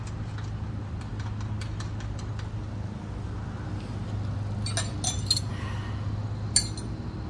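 Metal hand tools clinking as they are handled: several sharp clinks about four and a half seconds in and one more near the end, over faint ticking and a steady low hum.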